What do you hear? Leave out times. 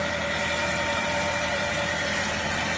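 Double-axis four-knife CNC wood lathe running and cutting a wooden spindle blank.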